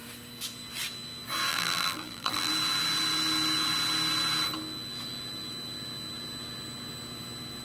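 Moore G18 CNC jig grinder's axis drive moving the table under jog: a short run about a second in, then a longer one of about two seconds with a steady high whine that stops abruptly, over the machine's steady hum. A few clicks of control-panel buttons come before the moves.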